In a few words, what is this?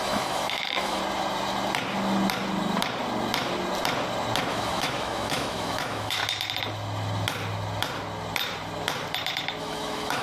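hammer on anvil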